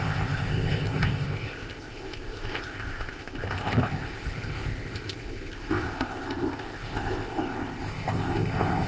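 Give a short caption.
Muffled underwater sound picked up by a submerged camera: water moving and gurgling.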